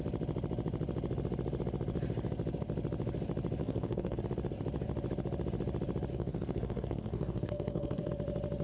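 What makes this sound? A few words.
motorcycle engine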